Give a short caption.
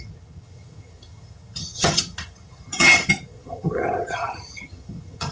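A cleaver and onion pieces tapping and clicking on a wooden cutting board as the onion layers are pulled apart.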